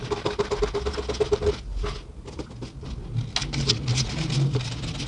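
Scissors cutting through pattern paper: a quick run of fine snipping clicks for the first couple of seconds, then a few sharper, crisp snips about three and a half to four seconds in.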